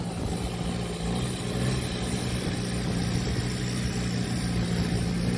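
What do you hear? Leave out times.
Small boat's engine running steadily under way, a low hum over the rush of water and wind.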